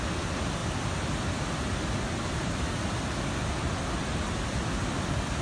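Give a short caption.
Large waterfall: a steady, unbroken rush of falling water.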